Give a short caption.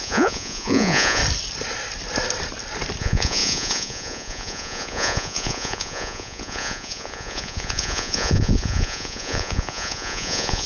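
Mountain bike ridden fast down a rough dirt trail: the tyres and bike clatter over roots and ruts.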